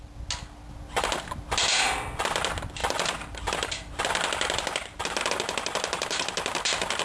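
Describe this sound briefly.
Airsoft AK-47S rifle firing full-auto at a box.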